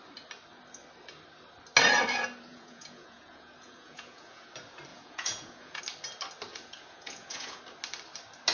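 Kitchen utensils clattering and tapping: one loud metal clank about one and a half seconds in, then a run of light clicks and taps.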